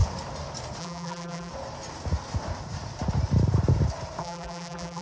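Heavy rain falling steadily, with scattered short low knocks and a cluster of low thumps about three and a half seconds in.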